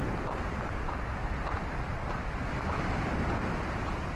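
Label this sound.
footsteps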